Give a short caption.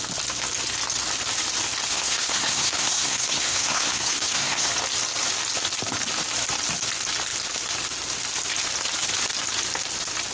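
Chicken pieces coated in cornstarch and egg frying in hot oil in a pan, a steady dense sizzle and crackle of fine spattering.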